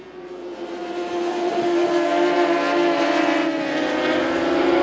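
A pack of racing superbikes running at high revs on track. The engine note grows louder over the first two seconds as the bikes approach, then holds steady and high.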